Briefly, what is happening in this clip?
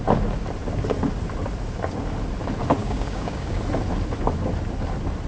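A vehicle rolling along a dirt road: steady low rumble of tyres and engine, with frequent small knocks and rattles from the rough surface.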